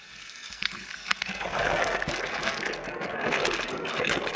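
Water trickling and splashing in a fish hatchery raceway, fading in over the first two seconds, with many small splashes and drips throughout.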